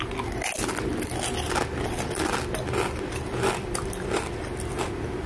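A Pringles sweet potato crisp being bitten with one loud crunch about half a second in, then chewed with a run of smaller, irregular crunches.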